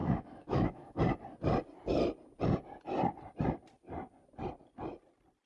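Gorilla vocalising: a run of about a dozen short calls, about two a second, growing fainter toward the end.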